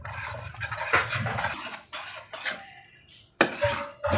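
Metal spatula scraping and clinking against a heavy-bottomed stainless steel pan while stirring thick banana paste into ghee, with several sharp clinks along the way.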